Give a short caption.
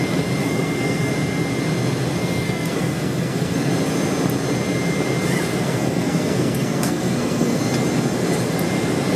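Cabin noise of an Embraer E190 airliner in flight, heard from inside: its GE CF34 turbofan engines and the airflow make a steady low rumble, with a thin steady whine above it.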